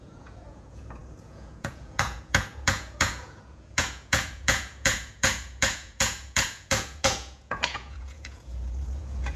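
Hammer tapping a nail or punch against a thin perforated metal sheet on a wooden block, as a homemade cassava grater is worked. About one and a half seconds in comes a run of sharp, ringing taps, about three a second, broken by a short pause and ending about seven and a half seconds in, followed by softer knocks and handling.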